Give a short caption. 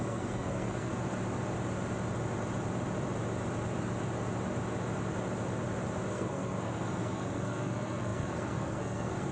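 Single-engine light aircraft's piston engine and propeller running steadily in flight, heard inside the cockpit as a constant drone.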